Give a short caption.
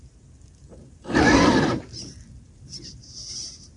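Redcat Gen8 Scout RC crawler's electric motor and gears whining under throttle as it pushes its plow through snow, with a slightly wavering pitch.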